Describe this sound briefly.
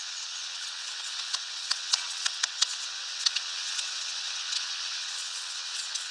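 Great tits on a window bird feeder, their beaks and feet tapping on the feeder tray.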